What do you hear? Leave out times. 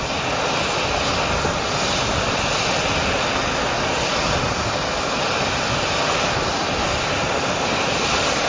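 Jet aircraft engines running on the apron: a steady, even noise with a faint high whine.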